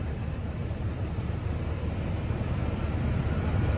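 Diesel engine of a wheel loader with fork attachment running close by as it lowers a load, a steady low rumble that grows slightly louder. A faint steady whine comes in near the end.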